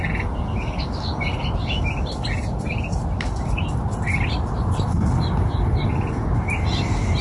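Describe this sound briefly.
Young turkey poults peeping: many short, high calls repeated throughout, over a steady low rumble, with a few sharp clicks here and there.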